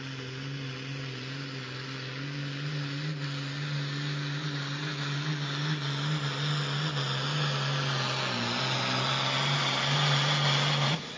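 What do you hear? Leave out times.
Diesel engine of a modified International Harvester hot farm pulling tractor running at full throttle under heavy load while dragging a weight-transfer sled.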